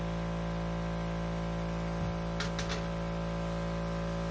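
Air compressor running steadily, feeding the pneumatic framing nailer, with two short clicks about two and a half seconds in.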